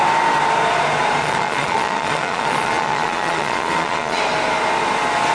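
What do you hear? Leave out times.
Bavelloni PR 88 vertical glass edging machine running, a steady motor whir with several constant tones from its spindle motors and conveyor drive.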